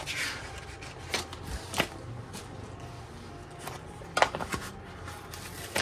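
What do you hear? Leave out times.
Paper sticker sheets being handled: rustling and crinkling as stickers are peeled off and pressed down.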